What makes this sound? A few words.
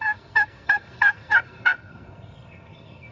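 turkey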